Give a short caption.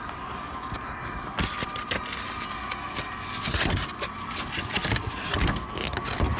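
Handling noise right against the microphone: a couple of sharp clicks.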